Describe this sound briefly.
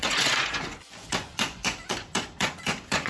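Plastic toy hammer from a Thames & Kosmos Tools & Building Set tapping plastic pegs into a toy workbench.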